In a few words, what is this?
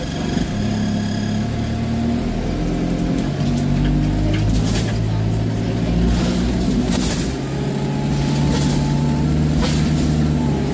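bus engine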